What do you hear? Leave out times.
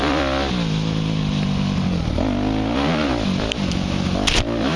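Yamaha YZ250F four-stroke single-cylinder dirt-bike engine revving up and falling back repeatedly as the bike rides past.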